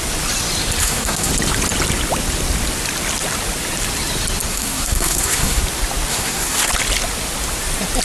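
Low steady rumble on the water around a small boat, with a few brief splashes from a hooked snook thrashing at the surface beside it. The splashes come a little past midway and again near the end, where one is the loudest.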